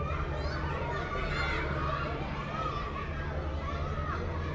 Le Pecq, France - School
Children are playing at school. At the backyard, the big drones of three industrial boats passing by on the Seine river.